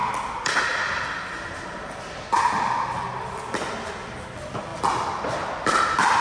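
Pickleball rally: hollow pops of paddles striking a plastic pickleball, about eight hits, coming quicker in the second half as the exchange speeds up at the net. Each pop rings briefly and echoes in a large hall.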